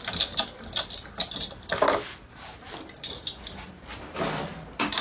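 Irregular light metallic clicks and clinks of tools and small metal parts being handled, with two fuller knocks about one and a half and four and a half seconds in.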